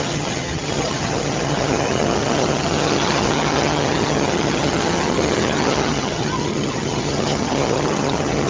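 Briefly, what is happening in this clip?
Small surf breaking and washing up a sandy beach, with wind blowing across the microphone.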